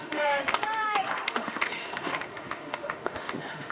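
Several people shouting and calling out in high, excited voices, loudest in the first second, with a few sharp knocks scattered through.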